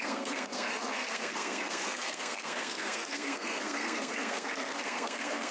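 Audience applauding: dense, steady clapping from a hall full of people.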